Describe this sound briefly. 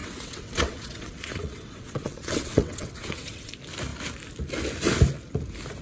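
Food sizzling and crackling in a hot frying pan.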